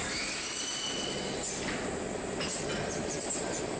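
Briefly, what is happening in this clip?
Automatic blister packing machine running.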